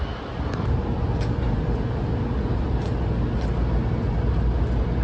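Road traffic heard on the street outside: a steady low rumble of passing cars.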